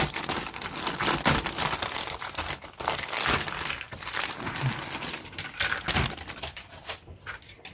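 A clear plastic bag crinkling and crackling in irregular bursts as hands pull it open and work a plastic parts sprue out of it. The sharpest crackles come about one and a half seconds in and again about three and a half seconds in, and the rustling thins out near the end.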